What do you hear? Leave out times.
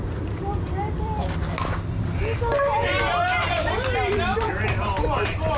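Voices of players and spectators talking and calling out across an outdoor softball field, no single speaker close enough to be transcribed.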